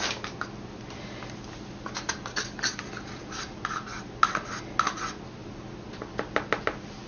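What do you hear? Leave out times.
Handling noises of acrylic paint work: scattered light clicks and rubbing as paint is squeezed from a plastic squeeze bottle onto a canvas and worked with the fingers.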